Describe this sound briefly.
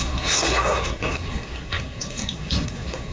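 Close-up eating sounds of chicken noodles and meatballs: wet chewing and lip smacking in irregular short bursts, with occasional light clicks of chopsticks against a stainless steel bowl.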